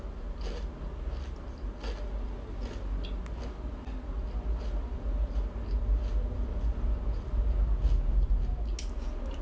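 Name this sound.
chewing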